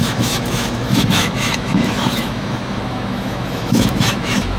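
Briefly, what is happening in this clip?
Kitchen knife slicing raw salmon fillets on a plastic cutting board: faint scraping cuts and a few soft knocks of the blade and fish pieces on the board.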